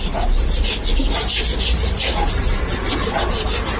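Watercolour paintbrush scrubbing back and forth on paper in quick, even strokes, about seven a second, faint.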